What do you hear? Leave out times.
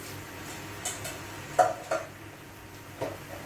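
Dishes and cutlery being handled at a kitchen sink: scattered clinks, clatters and knocks over a steady low hum.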